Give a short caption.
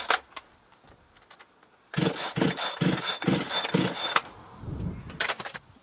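A Parker petrol chainsaw's recoil starter is yanked in two quick bouts of about four or five pulls each, the engine turning over without ever catching. This fits the saw being broken.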